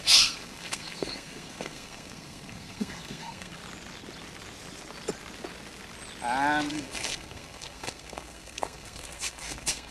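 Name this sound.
voices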